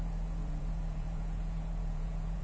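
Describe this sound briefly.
City bus engine idling while the bus stands still, heard from inside the cabin as a steady low hum.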